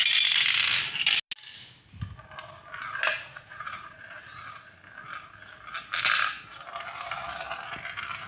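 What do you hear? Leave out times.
Small marbles rolling and rattling around clear plastic funnels and dropping through the tubes of a toy marble run, with a few sharp clicks as they hit.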